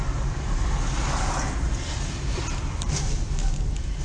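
Steady low rumble of a car's engine and road noise heard from inside the cabin through a dashcam microphone, with a few faint clicks.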